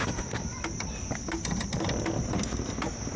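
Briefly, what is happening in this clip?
Irregular clicks and rustling of loose wiring being handled and fed down past a car's kick panel, over a steady high thin whine.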